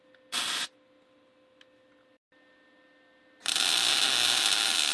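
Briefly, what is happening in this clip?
MIG welding steel in bursts.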